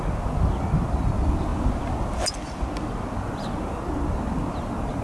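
Golf club striking the ball on a long fairway shot: one sharp click about two and a half seconds in. Strong wind rumbles on the microphone throughout.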